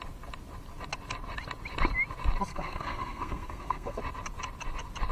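Horse walking over grass with soft, irregular hoof thuds, under frequent light clicks and rattles from a loose chest-harness camera.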